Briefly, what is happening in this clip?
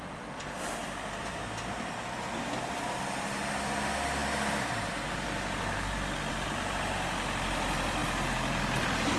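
Fire engines' diesel engines pulling away and passing, growing louder.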